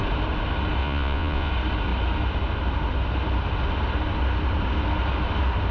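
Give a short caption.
Motorcycle engine pulling away from idle.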